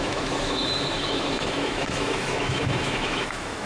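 Countertop electric oven running with a low steady hum and a few faint clicks, its bottom heating element just switched on.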